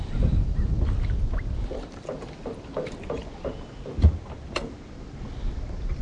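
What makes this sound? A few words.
wind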